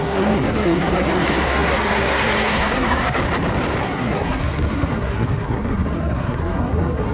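Steady road and engine noise of a moving road vehicle heard from inside, with wind rushing past the microphone; the rush swells about one and a half to three and a half seconds in while passing close alongside a truck.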